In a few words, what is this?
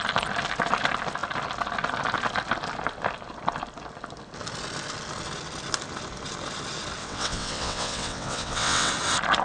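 boiling stew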